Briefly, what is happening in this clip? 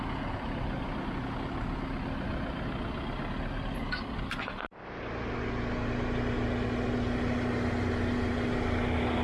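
Steady city road traffic with vehicle engines running, heard from the pavement beside the street.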